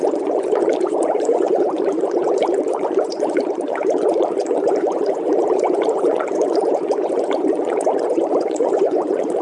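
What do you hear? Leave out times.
Steady, dense bubbling and crackling of water, a thick mass of fine ticks with no pause or change.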